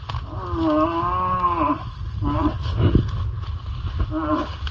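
Red deer rut roar: one long bellow starting about half a second in and lasting about a second and a half, rising a little in pitch and falling away at the end, followed by two short grunts.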